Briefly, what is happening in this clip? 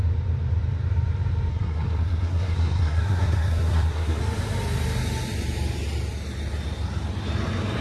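BNSF freight train with diesel locomotives approaching.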